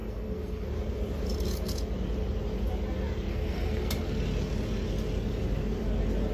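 Steady low rumble of street and traffic noise. About four seconds in comes a single sharp knock, a knife striking the wooden chopping block as a fish is filleted.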